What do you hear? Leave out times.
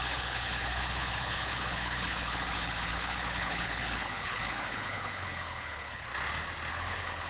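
Farm tractor's diesel engine running steadily under load as it pulls a harrow through ploughed soil.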